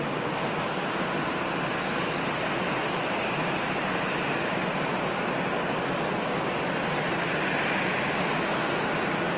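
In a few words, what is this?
jet engine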